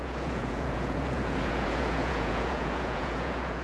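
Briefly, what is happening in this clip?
Ocean surf breaking on a beach.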